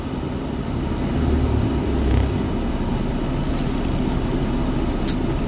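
Steady engine rumble heard from inside a vehicle cab in traffic, swelling briefly about one and a half seconds in. Two faint ticks come later.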